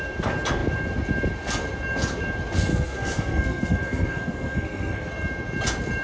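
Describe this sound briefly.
Freight train's loaded container flat wagons rolling past, with a steady rumble and the wheels clicking irregularly over the rail joints.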